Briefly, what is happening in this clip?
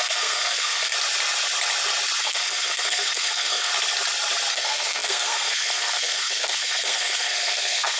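Scattered light clicks and clinks of a kitchen knife and ceramic bowls as tomatoes and onions are sliced over a small bowl, heard over a steady hiss.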